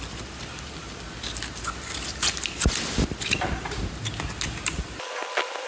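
Translucent brown slime being stretched and squished by hand, giving soft sticky crackles and small pops, with one sharper pop about two and a half seconds in.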